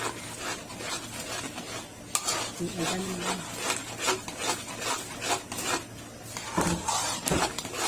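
Metal spoon stirring and scraping thick maja blanca, a cornstarch-and-milk pudding, around a metal pan as it cooks. The scrapes come about two to three a second.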